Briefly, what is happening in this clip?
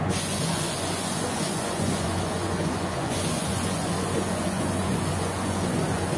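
Oil sizzling in a hot wok as a ladle stirs it, over the steady splash of a tap running into a stock pot.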